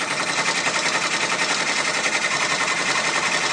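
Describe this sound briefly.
Brother PR655 multi-needle embroidery machine stitching at speed: a rapid, steady, evenly repeating clatter of the needle striking through the fabric in the hoop.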